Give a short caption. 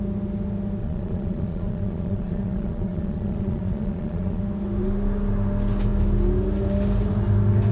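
Bus engine idling steadily, heard from inside the passenger cabin while the bus waits in traffic.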